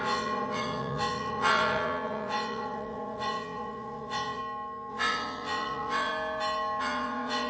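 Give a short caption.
Church bells ringing in a continuous peal.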